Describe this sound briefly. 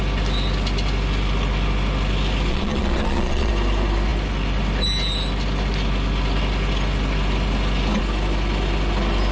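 Engine running steadily at a constant speed, a low drone.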